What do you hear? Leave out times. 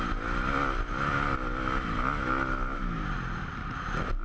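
Honda CRF motocross bike's single-cylinder four-stroke engine under hard riding, its pitch rising and falling again and again as the rider accelerates, shifts and backs off.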